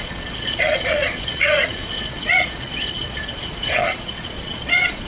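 Beagles baying while running a rabbit: about seven short, arching bawls at uneven intervals, the pack giving tongue on the rabbit's track.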